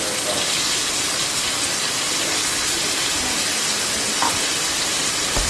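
Chopped onions, green chillies, garlic and ginger sizzling steadily in hot oil and ghee in a wok: a constant frying hiss.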